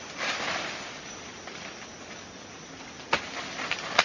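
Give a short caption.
Leafy branches rustling as a person pushes through dense bushes.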